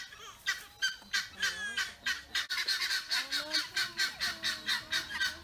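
Guineafowl calling in a long series of short, harsh cackles, quickening to about four a second halfway through.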